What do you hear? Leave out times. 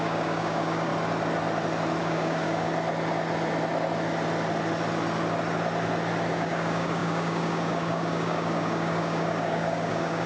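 Ultralight plane's engine and propeller heard from inside the cockpit in flight.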